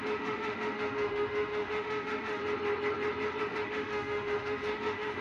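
Electric can opener running, its motor whirring steadily with a regular pulse as it turns and cuts open a tin can.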